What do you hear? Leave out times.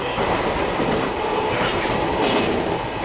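Running noise inside a JR Kyushu 813 series electric train under way: wheels rumbling and clacking over the rails.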